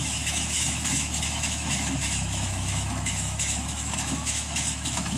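A New Holland TT55 tractor's diesel engine running steadily while it drives and pulls a Massey 20 baler as it compresses rice straw into bales.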